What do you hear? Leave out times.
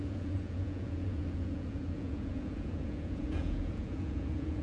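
Caterpillar 320D excavator's diesel engine running steadily while the machine digs and swings buckets of soil, heard from inside the cab.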